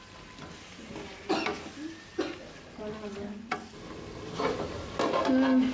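Wooden spatula stirring and scraping potato curry in a steel karahi, the masala sizzling, with a few sharp scrapes against the metal. Near the end comes a louder metallic clatter as a steel lid is brought over the pan.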